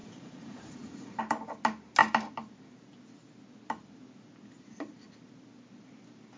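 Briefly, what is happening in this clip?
King crab leg shell cracking and crunching as it is handled and worked apart at the joint by hand, close to the microphone.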